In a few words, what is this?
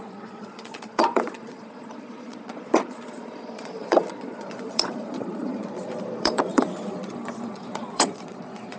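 broom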